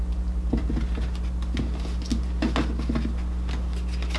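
A tarot deck being shuffled and handled: a run of soft, irregular card clicks and flicks as the cards are spread and gathered, over a steady low electrical hum.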